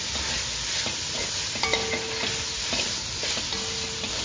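Chunks of meat sizzling and frying in hot oil in a large metal wok, stirred with a metal spoon that scrapes and clicks against the pan. A steady hiss runs under the scattered clicks of the spoon.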